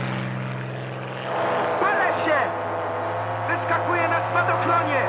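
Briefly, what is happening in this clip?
WWII fighter aircraft piston engines droning steadily, with a pitch sliding down as a fighter dives.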